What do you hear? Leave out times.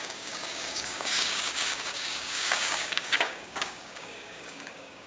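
Sheets of paper rustling as they are handled.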